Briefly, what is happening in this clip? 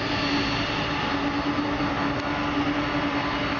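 Jet engines of a Boeing 747 freighter running steadily as it taxis past: an even rushing noise with a constant low hum.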